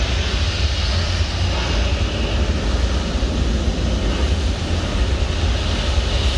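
Saturn V launch roar played back through a theatre sound system: a loud, steady, deep rumble.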